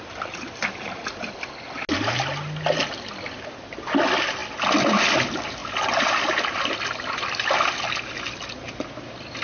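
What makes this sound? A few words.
water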